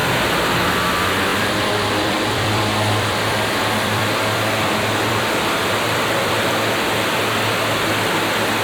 Schiltach, Deutschland - Schiltach, Schiltach stream, small dam
At the stream Schiltach near a small dam. The sound of the water crossing the dam and in the distance some traffic on the main road.
soundmap d - social ambiences, water sounds and topographic feld recordings